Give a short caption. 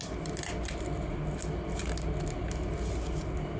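A dry leaf crackling and crinkling as it is handled and bent between the fingers.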